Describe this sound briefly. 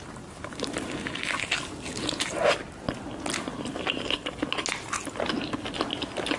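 Close-miked ASMR eating sounds: bites, crunching and wet chewing in irregular clicks and smacks, as bread dipped in curry and a fried potato-stuffed pastry are eaten.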